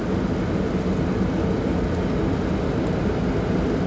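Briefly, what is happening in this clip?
Steady engine and tyre noise of a car driving slowly through city streets, heard from inside the car.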